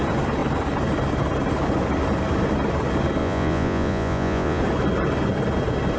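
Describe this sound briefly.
Helicopter running.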